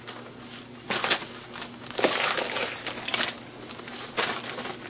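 Clear plastic zip-top bag crinkling in several bursts as it is handled and filled with mashed egg-yolk filling, with a few sharp clicks.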